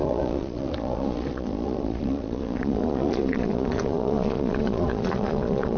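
Steady low outdoor rumble with a faint mid-range hum, and faint scattered ticks of footsteps on gravel.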